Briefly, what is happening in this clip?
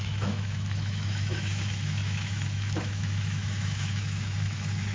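Pan-fried pork buns (shengjian bao) frying in oil in a wide flat pan, the oil sizzling steadily. There is a constant low hum underneath and a few faint knocks.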